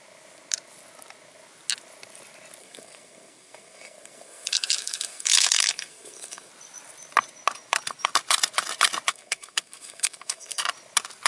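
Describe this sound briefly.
Close-up handling of an opened freshwater mussel: wet squishing of the soft flesh and scattered sharp clicks.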